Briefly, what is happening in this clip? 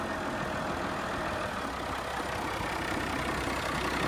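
Case IH 5140 Maxxum tractor's six-cylinder diesel engine running while the front loader is worked.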